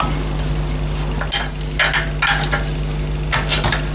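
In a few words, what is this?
hand tools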